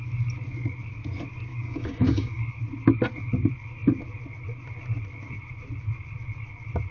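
A few knocks and rustles in wood shavings as a female barn owl shuffles down onto her eggs in the nest box, over a steady, pulsing background chorus of calling frogs.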